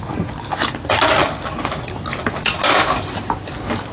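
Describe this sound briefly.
Mukbang eating sounds: chewing and biting into crispy lechon kawali pork belly.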